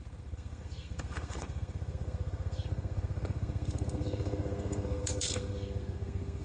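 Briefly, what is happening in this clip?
Metal hand tools clinking as they are set and dropped into a plastic tool case, a dozen or so sharp clinks.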